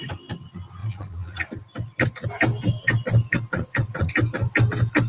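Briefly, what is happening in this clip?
Computer keyboard typing.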